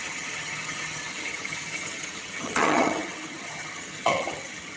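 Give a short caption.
Water poured into a hot kadhai of vegetable curry, which gives a faint steady sizzling hiss.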